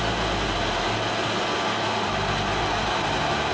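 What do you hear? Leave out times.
Steady background noise: an even hiss with a low hum underneath, no distinct events.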